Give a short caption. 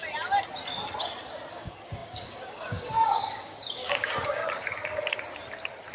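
Basketball dribbled and bouncing on a hardwood gym floor, with a few short high squeaks and indistinct shouts from players and onlookers, echoing in a large hall.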